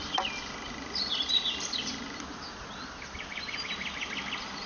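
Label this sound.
birds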